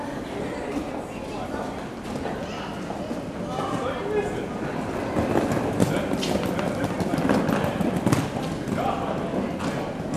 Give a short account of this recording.
idling at Tegel airport, main hall, while waiting for arrival